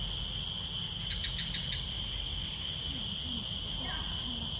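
Steady chorus of insects droning in several high-pitched bands, with a quick run of about five chirps about one and a half seconds in.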